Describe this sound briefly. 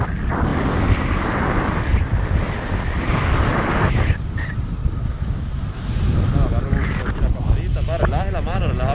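Wind buffeting the microphone of a camera held out on a selfie stick during a tandem paraglider flight.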